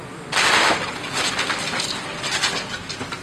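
Excavator tearing into a wood-frame house: a loud crash of splintering wood and siding about half a second in, then a couple of seconds of crackling and clattering debris over the excavator's running engine.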